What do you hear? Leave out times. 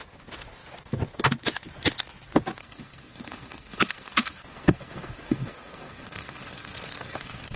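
Carpentry work on a wooden window frame.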